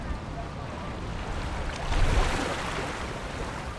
池西碼頭, Xiyu Township - Small fishing port pier
Small fishing port pier, Sound of the waves
Zoom H6+Rode NT4
Penghu County, Xiyu Township, 22 October